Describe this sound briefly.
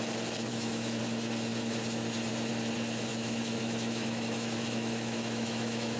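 Stick (arc) welding with a 1/8-inch 7018 electrode at about 105–108 amps.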